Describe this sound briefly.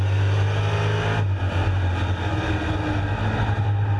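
Street stock race car's V8 engine at racing speed, heard from inside the cockpit.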